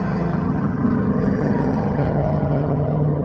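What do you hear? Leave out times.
Two drift cars running in tandem, their engines revving hard and falling back again and again as they slide, with the tyres skidding and squealing.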